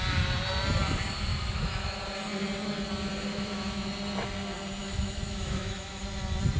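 Hubsan Zino quadcopter's propellers whining steadily as it flies, with wind rumbling on the microphone.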